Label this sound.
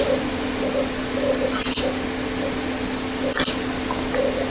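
computer mouse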